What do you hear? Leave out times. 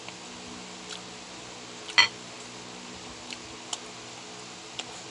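Metal fork and spoon clinking against a bowl of food a few times.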